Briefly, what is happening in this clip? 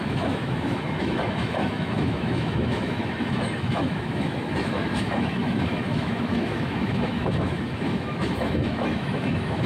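Indian Railways passenger coaches rolling steadily past at speed, a continuous rumble with the wheels clattering over the rail joints in a steady run of sharp clicks.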